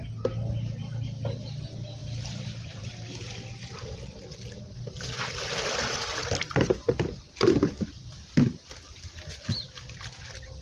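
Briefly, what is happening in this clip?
Water being handled during food preparation: sloshing, trickling and dripping, with many short knocks.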